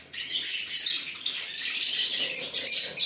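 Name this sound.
budgerigar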